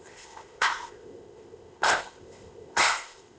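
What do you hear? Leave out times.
Hard plastic toy pieces clicking and clacking as they are handled and set down.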